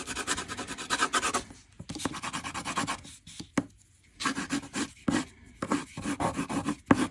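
Coloured pencil scratching across painted paper in quick back-and-forth scribbling strokes, laying texture into the background. The strokes pause briefly about one and a half seconds in and for about a second near the middle, then come as shorter, separate strokes.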